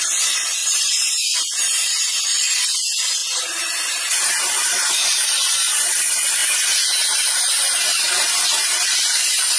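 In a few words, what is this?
band saw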